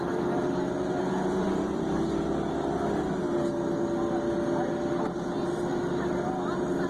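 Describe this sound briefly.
Crown Supercoach Series 2 school bus's diesel engine running under way, heard from inside the cabin as a steady whine.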